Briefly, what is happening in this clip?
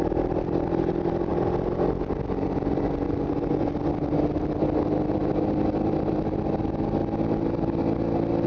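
Honda ATC all-terrain vehicle engine running at a steady speed while riding across the ice.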